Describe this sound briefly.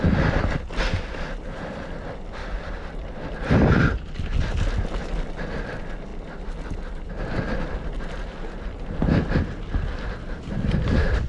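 Bicycle ridden fast down a dirt singletrack: wind buffets the microphone in uneven gusts over tyre noise and the bike rattling across bumps.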